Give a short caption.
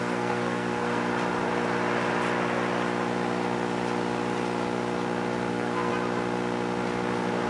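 A steady, even hum made of several fixed tones, with a couple of soft rushing swells and a few low bumps of wind on the microphone.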